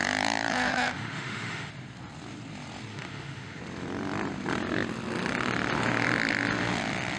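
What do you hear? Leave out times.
Motocross bike engines revving up and backing off repeatedly as they race past on a dirt track.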